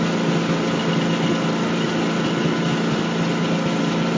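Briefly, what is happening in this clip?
Heavy truck's diesel engine running steadily at low speed, holding one constant pitch with no revving.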